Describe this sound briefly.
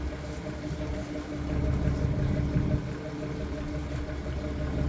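Fishing boat's engine running steadily at low revs.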